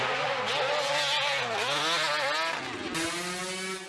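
Two-stroke motorcycle engines: a dirt bike's engine revving up and down several times under riding. About three seconds in, a cut to a Yamaha two-stroke street bike running on a dynamometer, its engine held at a steady high rev.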